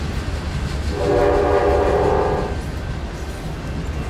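Train horn sounding once, a chord lasting about a second and a half starting about a second in, over a steady low rumble of a running train.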